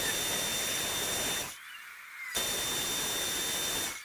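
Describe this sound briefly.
Metal lathe taking repeated cuts on a small metal workpiece.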